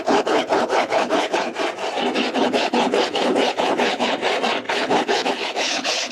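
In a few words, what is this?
rasp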